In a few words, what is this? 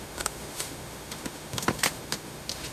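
plastic packaging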